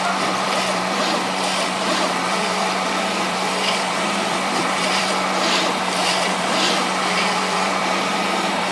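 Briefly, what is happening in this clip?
Bukobot 3D printer with a prototype Spitfire extruder running a fast print: stepper motors drive the print head and bed, over a steady hum, with short higher-pitched whirring bursts scattered through.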